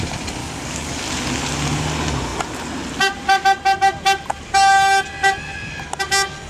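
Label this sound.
car horn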